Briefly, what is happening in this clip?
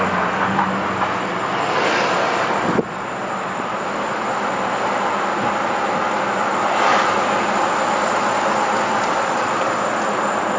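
Steady road and tyre noise inside a moving car, with a thin high whine running through it.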